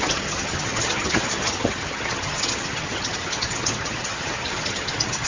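Light rain pattering: a steady hiss dotted with many small, quick drop ticks.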